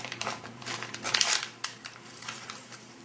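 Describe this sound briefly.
MRE brownie pouch crinkling as it is handled and turned in the hands: a run of irregular crackles.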